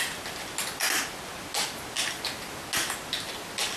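Dell laptop keyboard keys pressed one at a time: about ten separate clicks, spaced unevenly, roughly one every half second, as a line of code is typed slowly.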